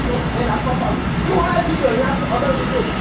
Gremberghoven, Köln, Deutschland - Morgens / Morning
Köln Steinstraße S-Bahnhaltestelle - Mann spricht mit Telefon - Güterzug startet - Vögel /
Cologne Steinstraße littel Station - Man talking with cellular phone - freight train starts - Birds
3 July, 06:10